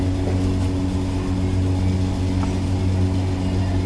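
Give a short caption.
A steady low mechanical hum, with a few faint clicks scattered through it.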